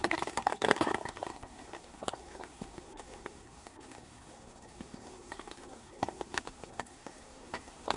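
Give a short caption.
Rain pattering in irregular drops, with a few louder, denser spells.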